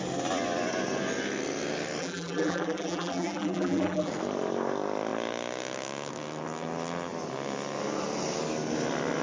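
150 cc race motorcycles running through a corner: engine pitch falls as the riders slow into the bend around the middle and rises again as they accelerate out, with more than one engine heard at once.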